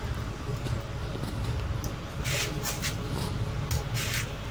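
A screwdriver working the screws of an opened HP 240 G6 laptop: faint scraping and small clicks of the tool and the plastic chassis over a low steady hum, with one sharp click about four seconds in.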